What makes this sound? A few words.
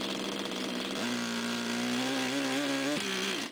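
model engine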